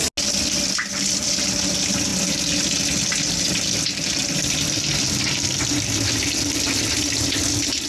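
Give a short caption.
Water running steadily into a top-loading washing machine drum as it fills, broken by several abrupt cuts between clips.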